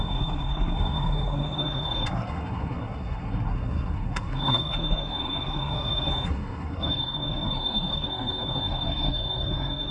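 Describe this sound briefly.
Boat's outboard motor running at low speed while the boat is manoeuvred.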